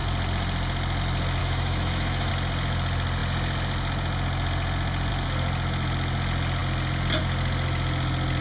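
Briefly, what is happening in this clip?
Compact tractor engine idling steadily.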